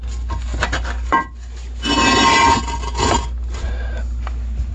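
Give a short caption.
Concrete blocks being handled and set on a crawlspace pier.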